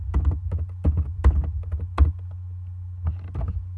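Typing on a computer keyboard: quick runs of keystroke clicks for the first two seconds or so, then a few scattered keystrokes near the end, over a steady low hum.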